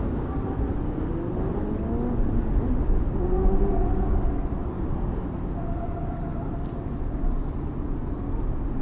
Rouen, France - Jeanne d'Arc bridge
Below the Jeanne d'Arc bridge, with the heavy sound of the tramways.